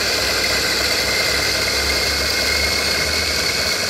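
Electric burr coffee grinder running steadily, grinding espresso beans fine.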